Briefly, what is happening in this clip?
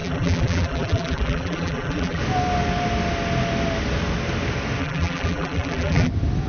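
Underwater ambience.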